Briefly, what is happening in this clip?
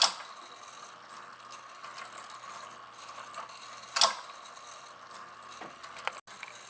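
Wooden automaton mechanism turned by a small electric gear motor: a steady faint whir and rattle of the turning cams and shaft.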